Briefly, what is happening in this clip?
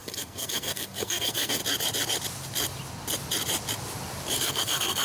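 A Leatherman Rebar multitool's small saw blade cutting through a thin stick of scrap wood in quick back-and-forth strokes.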